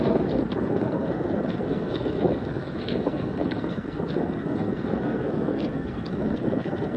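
Wind buffeting the microphone in a steady rush, with small splashes and drips of water throughout.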